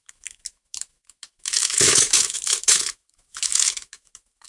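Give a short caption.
Wrapped candy crinkling as a hand rummages through a plastic bucket of Halloween candy and handles the wrappers, in irregular bursts with short gaps.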